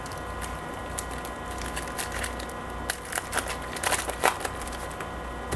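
Topps Chrome trading cards being shuffled and handled by hand: quick, scattered soft clicks and rustles of the stiff cards sliding and snapping against each other, busiest in the middle, over a steady faint electrical hum.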